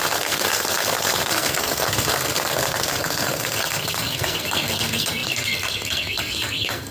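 Crowd applauding, many hands clapping fast and densely, thinning out near the end. From about three and a half to six and a half seconds in, a high warbling tone wavers quickly up and down over the clapping.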